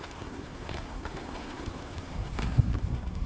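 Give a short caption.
Bicycles rolling along a paved path.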